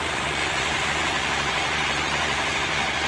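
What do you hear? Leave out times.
Large band sawmill running steadily, its blade cutting through a trembesi (rain tree) log, with a continuous machine hum.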